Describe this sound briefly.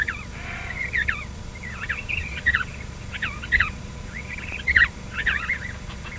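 Newly hatched emperor penguin chick peeping.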